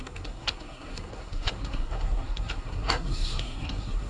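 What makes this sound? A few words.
car interior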